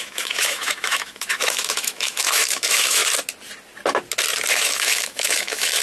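Cardboard phone-case box being opened and the case slid out, a few sharp clicks and scrapes, then a plastic packaging bag crinkling steadily from about four seconds in as it is handled, growing louder near the end.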